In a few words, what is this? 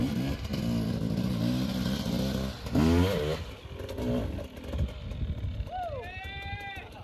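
dirt bike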